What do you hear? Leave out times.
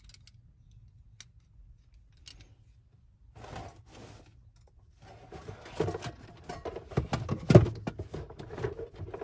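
Metal clinks and rattles as a compact gas burner's fold-out parts are handled and set up, mixed with knocks and rustling of gear being moved about.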